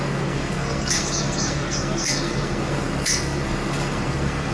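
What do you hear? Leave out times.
Hand shears snipping the green tops off cured onions: four sharp snips at irregular intervals, over a steady low hum.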